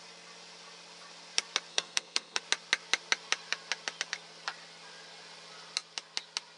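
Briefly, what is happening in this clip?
Wooden mallet striking a wood-carving chisel driven into a block of wood.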